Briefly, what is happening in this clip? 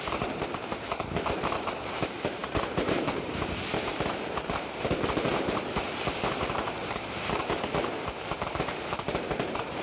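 Fireworks going off in rapid, unbroken succession: a dense, continuous crackle of many sharp bangs with no pauses.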